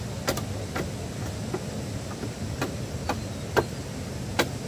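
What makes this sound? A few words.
wood chopping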